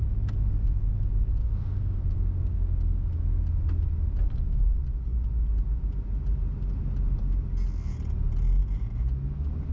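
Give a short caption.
Car engine and road noise heard from inside a moving car: a steady low hum whose engine pitch rises and falls a few times as the car changes speed.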